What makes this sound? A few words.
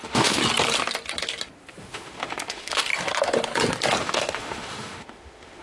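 crushing plastic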